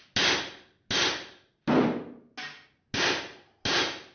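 Hammer blows on a steel safe: about eight sharp metallic strikes at a steady pace, roughly one every three-quarters of a second, each ringing briefly, one in the middle lighter than the rest.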